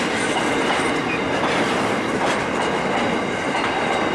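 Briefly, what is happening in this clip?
Coal hopper wagons rolling past close by: steady wheel and rail noise with scattered clicks from the wheels over the rail joints and thin, steady high-pitched wheel squeal.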